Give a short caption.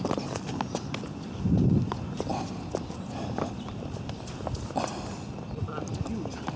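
Tennis rally on an outdoor hard court: irregular sharp knocks of racket strikes and ball bounces.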